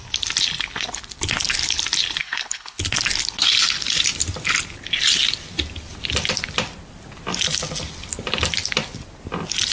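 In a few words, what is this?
gloved hands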